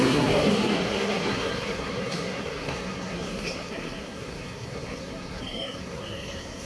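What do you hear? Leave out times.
Fire engine's diesel engine running as it pulls away.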